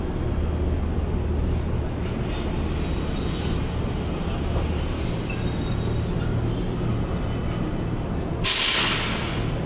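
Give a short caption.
Chichibu Railway 5000 series electric train, a former Toei 6000, pulling into the platform and braking to a stop, with a steady low hum. Brief high brake squeals come just before it halts.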